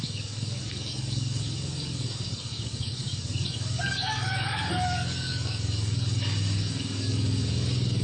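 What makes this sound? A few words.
rooster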